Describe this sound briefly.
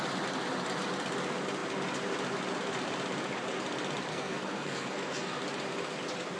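Small feed pellet line running: the pellet mill and a belt-driven electric conveyor make a steady, loud mechanical din with a faint hum running through it.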